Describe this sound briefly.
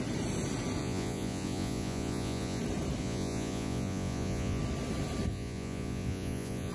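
Aircraft turbine engine running steadily: a loud, even rush with a thin high whine held over it.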